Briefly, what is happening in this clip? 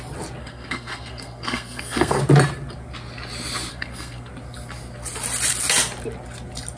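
Close-up eating and handling of a paper-wrapped sausage sandwich and chips.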